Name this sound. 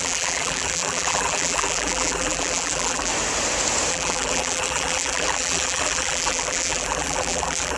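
rain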